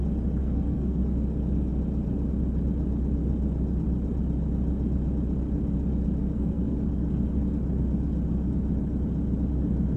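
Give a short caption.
Volvo EWR150E wheeled excavator's diesel engine running steadily, a constant low drone heard from inside the cab as it works.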